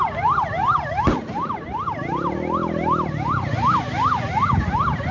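Siren wailing in a fast yelp, its pitch sweeping up and down about three times a second, with a single sharp bang a little under one and a half seconds in.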